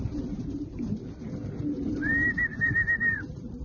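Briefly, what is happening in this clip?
Tippler pigeons cooing while they peck at seed, with light tapping of beaks on the floor.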